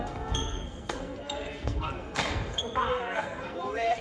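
Badminton rally in a gymnasium: several sharp cracks of rackets striking the shuttlecock and short high squeaks of shoes on the wooden court floor, ringing in the hall. Players' voices come in near the end as the rally finishes.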